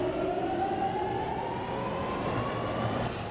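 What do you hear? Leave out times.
209 series 500-subseries train's Mitsubishi GTO-VVVF inverter whining as the train pulls away.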